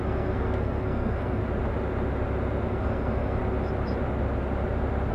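Steady engine and road noise of a moving vehicle, an even low rumble without changes.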